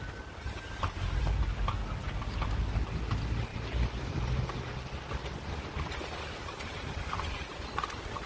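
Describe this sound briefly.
A carriage horse's hooves clip-clopping on a paved street as the carriage rolls along.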